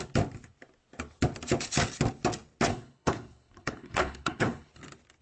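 Clear plastic packaging of a trading-card collection box being handled and pulled apart, giving an irregular run of crackles and knocks, some of them loud.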